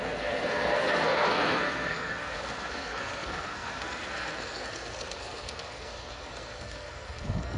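Large-scale model train, a diesel locomotive pulling passenger cars, running past on the track with wheels rolling over the rails, loudest as the locomotive goes by about one and a half seconds in. A low thump near the end.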